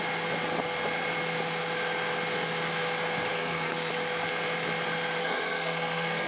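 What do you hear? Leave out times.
Outboard motor of a towing speedboat running steadily at speed, an even drone over a constant rush of wake water.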